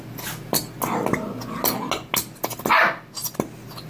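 Dogs barking repeatedly in short barks, the loudest and longest about three seconds in.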